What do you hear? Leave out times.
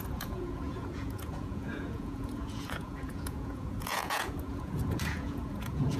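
Hands peeling and handling a laptop's flat display cable on the back of the screen lid: small scattered clicks.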